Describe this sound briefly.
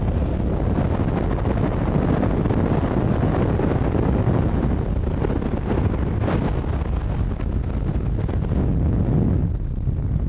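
Wind rushing and buffeting over a skydiver's camera microphone in freefall.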